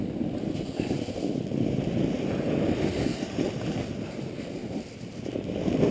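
Snowboard sliding and carving over groomed snow, a rough low scraping hiss that rises and falls with the turns and is a little louder near the end, with wind buffeting the microphone.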